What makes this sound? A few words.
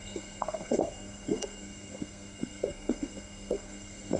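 clicks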